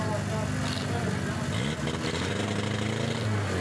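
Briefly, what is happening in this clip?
Engines of several battered compact demolition-derby cars running and revving, the pitch swelling up and down a few times, over the chatter of a crowd.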